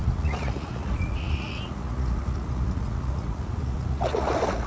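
A common carp being slipped back into the pond: a brief splash near the end, over steady low wind rumble on the microphone. A short high chirp comes about one and a half seconds in.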